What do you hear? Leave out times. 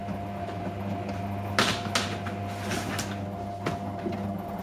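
Front-loading washing machine on a fast wash, its drum tumbling wet laundry: a steady motor hum with several thuds as the clothes drop.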